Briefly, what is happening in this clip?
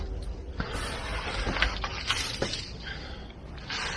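Footsteps climbing stone steps, a few scattered scuffs and taps, over a steady low rumble.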